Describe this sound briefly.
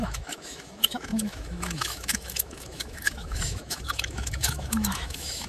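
Close-miked eating sounds: chewing and sucking, cooked crab shells being cracked and pulled apart by hand, with short murmured hums.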